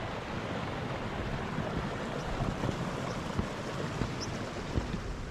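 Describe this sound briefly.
Small mountain stream running over rocks: a steady rush of water.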